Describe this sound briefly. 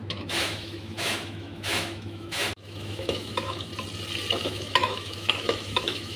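Boiled mutton pieces frying with sliced onions in oil in a pressure cooker.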